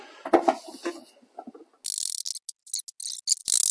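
Handling noises in a pickup truck's bed: a few soft knocks in the first second, then bursts of hissy scraping and rustling in the second half.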